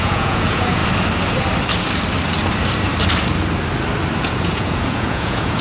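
Steady low outdoor background rumble with a few faint clicks scattered through it.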